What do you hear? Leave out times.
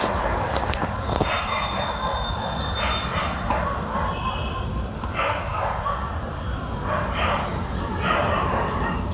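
Night insects trilling in a steady, evenly pulsing high chirp.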